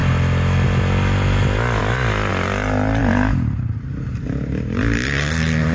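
Dirt bike engine running at the start line, then revving and accelerating away hard. The pitch wavers and climbs, dips about three and a half seconds in, and climbs again near the end as the bike pulls away.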